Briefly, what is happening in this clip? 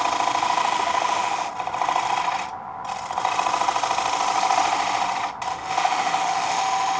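Bowl gouge cutting a thin, microwave-dried alder plate spinning on a wood lathe: a steady hiss with a ringing tone.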